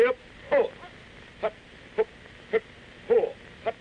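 A drill sergeant calls marching cadence: short, shouted one-syllable counts, about two a second at a steady marching tempo.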